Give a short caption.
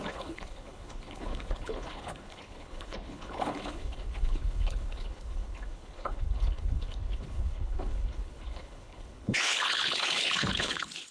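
Canoe paddling: a steady low rumble of wind on the microphone and water along the bow.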